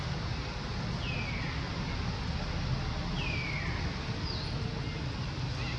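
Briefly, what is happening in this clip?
Steady low rumble and hiss outdoors.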